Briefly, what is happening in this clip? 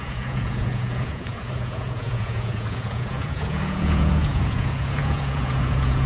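Car engine hum and road noise heard from inside a slowly moving car.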